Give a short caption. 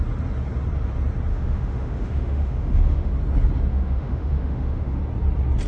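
A vehicle driving along a road: a steady low rumble of engine and tyres, with a few brief knocks.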